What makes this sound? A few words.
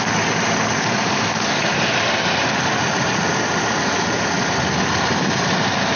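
buggy engine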